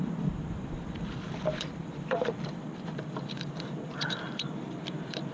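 Scattered light plastic clicks and taps of a new ignition coil pack being handled and fitted onto the engine's valve cover, with the sharpest click about two seconds in, over a steady low background hum.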